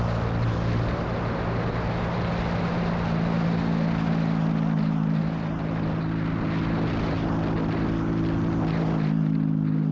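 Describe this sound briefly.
Motorcycle engine running under way, heard over wind rushing past the helmet camera.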